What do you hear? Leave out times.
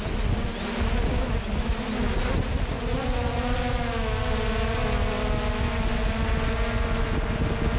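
3DR Solo quadcopter's motors and propellers buzzing, picked up by the GoPro on the drone itself.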